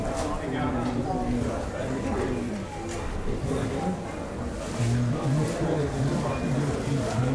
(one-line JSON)
{"title": "berlin, herzbergstraße: dong xuan center, halle - the city, the country & me: dong xuan center, hall 3", "date": "2011-03-06 17:22:00", "description": "soundwalk through hall 3 of the dong xuan center, a vietnamese indoor market with hundreds of shops where you will find everything and anything (food, clothes, shoes, electrical appliance, toys, videos, hairdressers, betting offices, nail and beauty studios, restaurants etc.)\nthe city, the country & me: march 6, 2011", "latitude": "52.53", "longitude": "13.49", "altitude": "52", "timezone": "Europe/Berlin"}